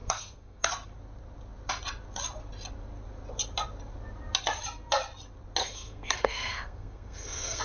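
Cutlery clinking against plates and dishes in a string of sharp, irregular clinks, with a short rustling hiss near the end.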